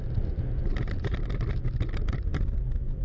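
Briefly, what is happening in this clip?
Twin outboard motors running hard under load, pulling a grounded boat free on a towline: a steady deep rumble with frequent sharp knocks and pops.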